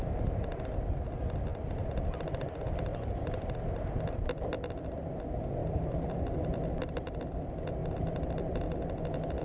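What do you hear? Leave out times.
Wind rumbling over the microphone of a handlebar-mounted camera on a moving bicycle.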